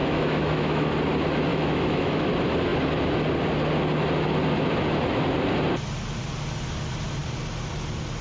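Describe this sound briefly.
Cessna 152's four-cylinder Lycoming engine and propeller droning steadily in the cockpit in cruise flight, with a low hum.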